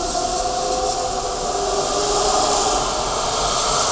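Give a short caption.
Berlin S-Bahn class 480 electric train accelerating away from the platform. Its traction motors give a whine that rises in pitch over the hiss of wheels on rail.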